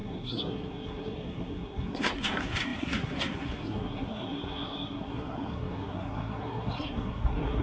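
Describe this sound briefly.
Cast net being hauled by hand through shallow water: low sloshing and swishing.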